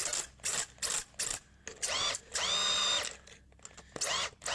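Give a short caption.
Power tool driving a socket on the nut atop a BMW E36 front shock-absorber rod, undoing it to free the top mount. A string of short trigger pulls, each with a rising whine.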